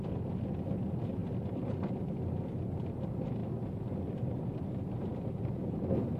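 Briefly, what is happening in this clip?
Steady low rumble of a vehicle rolling along a gravel dirt road, with occasional sharp clicks and knocks from the gravel and bumps.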